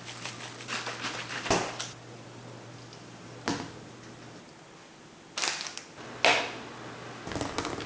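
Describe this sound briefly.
Microwave oven running with a steady low hum, broken by clicks and knocks of handling.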